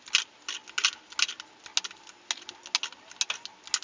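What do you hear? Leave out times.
Plastic Tarte lipstick tubes clicking and clacking as they are picked up, handled and set down in a plastic grid drawer organizer.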